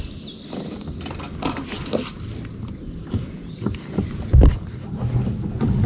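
Insects drone steadily at a high pitch throughout, over scattered small knocks and rustles of movement in a kayak. One loud, dull thump comes about three-quarters of the way in.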